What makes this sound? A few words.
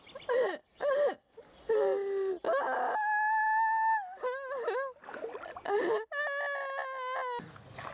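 woman crying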